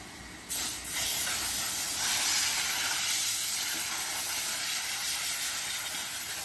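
Car-wash vacuum hose sucking air with a loud, steady hiss that starts suddenly about half a second in, catches briefly, and cuts off near the end.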